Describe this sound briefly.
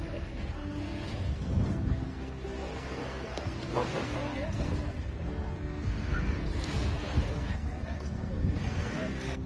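Wind buffeting the microphone with low rumble, over beach ambience of small waves lapping at the shore and distant voices.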